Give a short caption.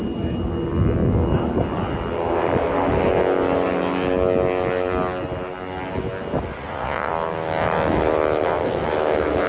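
Engines of a formation of aerobatic airplanes flying loops overhead, a continuous drone whose pitch sweeps up and down as the aircraft pass.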